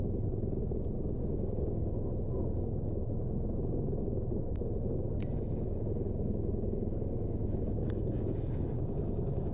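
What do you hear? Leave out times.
Wind buffeting the microphone on an open boat at sea.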